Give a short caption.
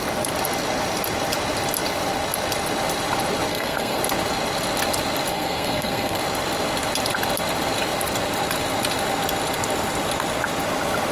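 Underwater reef ambience.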